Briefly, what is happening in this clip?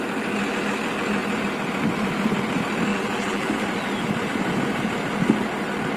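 Loaded diesel truck's engine running steadily as it crawls uphill.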